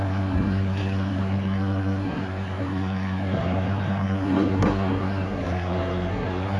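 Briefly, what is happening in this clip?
Kubota KX165-5 midi excavator's diesel engine running steadily.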